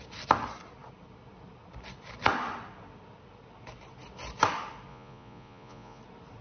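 Kitchen knife cutting through an apple onto a cutting board, three cuts about two seconds apart. Each is a brief crunch of the blade going through the fruit ending in a sharp knock on the board.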